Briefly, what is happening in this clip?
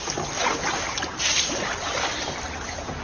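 Ice-bath water sloshing and splashing, with floating ice knocking, as a man steps into a plastic tub of ice water and lowers himself fully under.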